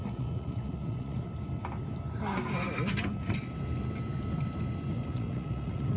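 GE dishwasher running through its wash: a steady low hum of the motor and pump with water moving inside and a thin steady whine above it. The owner says the machine is shaking as it runs.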